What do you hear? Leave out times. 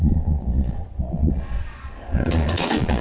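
Hands handling the red plastic belt strap and buckle pieces of a DX Swordriver toy belt: irregular low knocks and rustles of plastic.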